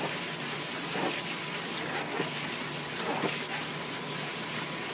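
Garden hose nozzle spraying water steadily into a shallow plastic paddling pool and over a small dog, a continuous hiss and splatter.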